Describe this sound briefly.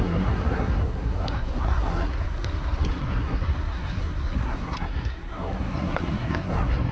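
Airflow buffeting a paraglider pilot's camera microphone in flight: a loud, low rumble that swells and eases in gusts.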